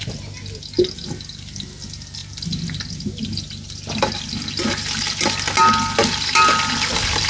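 Chopped onions frying in a sufuria, sizzling, the sizzle getting louder about three and a half seconds in. A couple of sharp metallic clinks with a short ring come about five and a half and six and a half seconds in.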